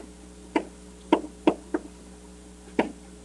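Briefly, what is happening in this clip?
A stylus tapping and clicking against an interactive whiteboard as numbers are handwritten on it.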